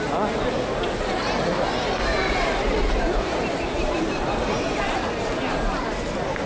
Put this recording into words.
people on main town square are listening and youngster are playing around...